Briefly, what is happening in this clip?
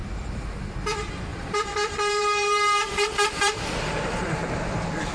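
Scania R480 tractor unit with a loaded container trailer driving past, its diesel engine running steadily.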